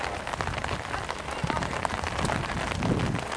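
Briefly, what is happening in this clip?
A steady, dense patter of many small irregular ticks over a noisy hiss, like rain falling on a surface close to the microphone.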